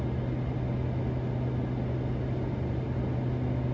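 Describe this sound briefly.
Light propeller aircraft's engine and propeller running with a steady low drone, heard inside the cabin along with rushing air noise, holding an even pitch and level throughout.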